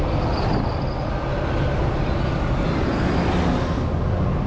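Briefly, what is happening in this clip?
Italika D125 scooter's 125 cc engine running on the move, its note rising and falling repeatedly with the throttle, over a steady rushing noise.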